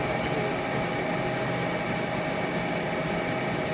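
A steady mechanical drone with hiss and a few faint held tones, unchanging in level.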